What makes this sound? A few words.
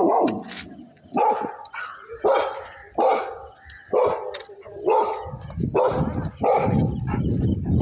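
dog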